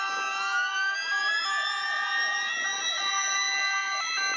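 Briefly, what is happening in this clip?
Several ambulance sirens sounding together in a procession.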